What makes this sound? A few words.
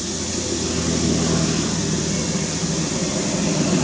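rumble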